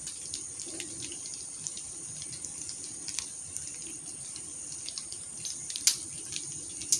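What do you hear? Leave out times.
Rainwater dripping from wet trees.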